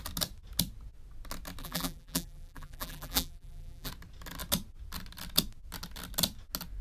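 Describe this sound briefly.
Small magnet balls clicking and snapping against each other in quick, irregular succession as strands of them are laid onto a hexagonal tube of balls.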